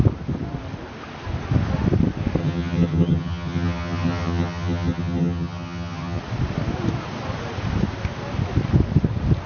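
Wind gusting on the microphone in irregular low rumbles over the wash of the sea, with people's voices faintly in the background.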